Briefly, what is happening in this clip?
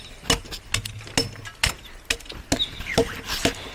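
Axe chopping wood.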